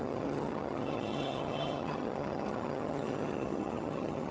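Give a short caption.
Steady rumbling street noise.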